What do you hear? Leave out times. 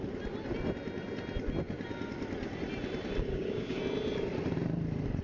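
Motorcycle engine running, with wind and road noise, heard from the rider's seat as the bike rides slowly through traffic.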